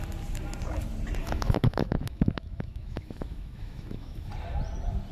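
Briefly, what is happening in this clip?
Background voices of people talking, not close to the microphone.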